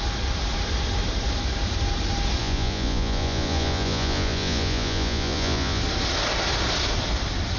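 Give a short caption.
Boeing 747 freighter's jet engines running as it rolls along the runway: a steady loud jet noise with a high whine that sinks slightly in pitch.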